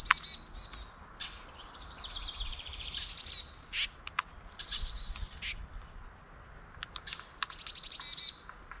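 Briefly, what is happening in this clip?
Songbirds chirping and calling.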